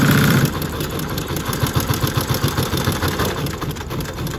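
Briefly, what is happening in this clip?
A JUKI LU-2860-7 industrial double-needle walking-foot lockstitch machine sewing through heavy layered denim in bursts of rapid stitching.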